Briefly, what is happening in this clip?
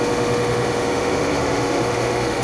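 Zexel inline diesel injection pump for an Isuzu 4JB1 being run on an injection-pump test bench, the bench drive turning it at steady speed: a loud, steady mechanical hum with a clear whine.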